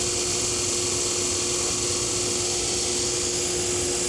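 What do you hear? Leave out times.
Belt grinder running with a steady hum, while a Japanese nakiri kitchen knife's steel blade is ground against the abrasive belt in repeated passes.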